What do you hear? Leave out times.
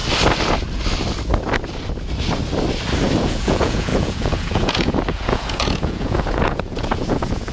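Wind buffeting a moving action camera's microphone, with the steady hiss and scrape of a snowboard sliding and carving over groomed snow.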